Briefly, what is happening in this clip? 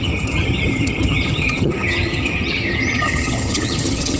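Birds chirping in short clusters of quick calls.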